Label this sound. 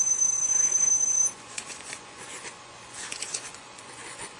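tone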